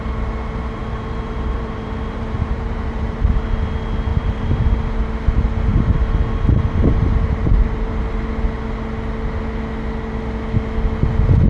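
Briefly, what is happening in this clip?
Aerial ladder fire truck's machinery humming steadily with a few fixed tones.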